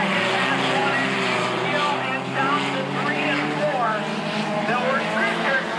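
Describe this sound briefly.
A field of sport compact dirt-track race cars running together, several four-cylinder engines overlapping, their notes rising and falling as they work through the turns.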